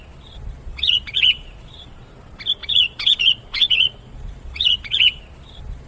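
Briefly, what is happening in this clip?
Sooty-headed bulbul (kutilang) calls played as a bird-trapping lure.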